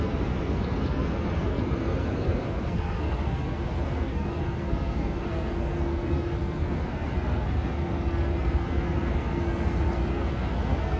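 Heavy diesel trucks idling: a steady low engine rumble, with a steady hum joining about three and a half seconds in.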